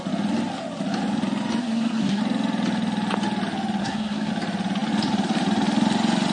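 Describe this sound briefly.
Motorcycle engine running as the bike is ridden slowly under a load of about 300 kg of iron.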